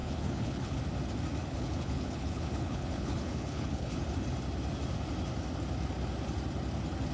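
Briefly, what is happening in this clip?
John Deere 4WD tractor's diesel engine driving a mounted Standard TSC-513 combine harvester while it cuts and threshes paddy: a loud, steady run of engine and threshing machinery with no change in speed.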